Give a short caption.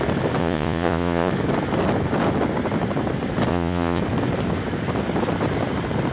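Loud wind rushing over a phone's microphone at the open window of a moving car, mixed with tyre and road noise.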